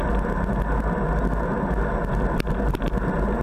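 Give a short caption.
Steady, loud wind rumble on a bicycle-mounted camera's microphone during a ride on a paved path.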